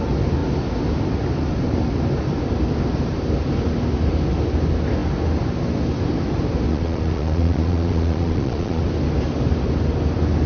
Soundscapes > Urban
Toronto Pearson Airport Ambience, 3am, Escalator, Quiet Drone - Toronto, ON